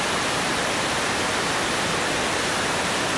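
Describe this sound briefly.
Steady, even rush of airflow over a camera mounted outside under a Cessna 205's wing, flying at about 150 mph.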